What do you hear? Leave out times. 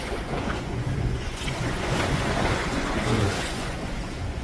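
Ocean waves washing against granite boulders, with wind buffeting the microphone as a low rumble.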